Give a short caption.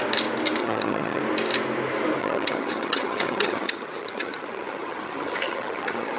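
A metal spanner clinking and knocking on a bicycle's front axle nut and fork dropout as the front wheel is fitted and the nut tightened: irregular sharp metallic clinks that come in clusters.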